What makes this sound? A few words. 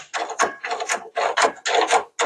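ratchet wrench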